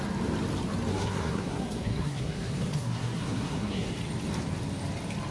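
Water pouring steadily out of a water tank's opened drain, flushing rust sediment from the bottom of the tank.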